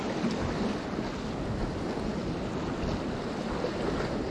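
Steady wind noise on the microphone over the wash of surf against a jetty.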